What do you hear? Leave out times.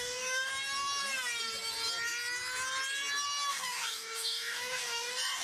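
Small two-stroke model engine of a control-line combat airplane running at full speed, a high whine whose pitch rises and falls with each lap as the plane circles on its lines.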